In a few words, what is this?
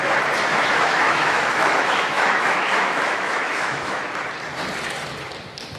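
applause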